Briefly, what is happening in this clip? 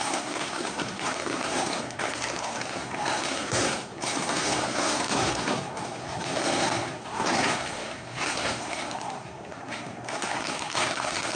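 Clear plastic garment packaging rustling and crinkling as it is handled and a kurti is pulled out of its bag, with several louder crackles.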